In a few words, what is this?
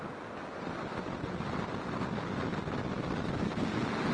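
motorcycle engine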